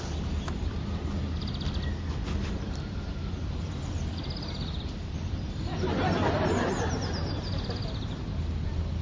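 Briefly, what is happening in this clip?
Birds chirping now and then over a low steady hum.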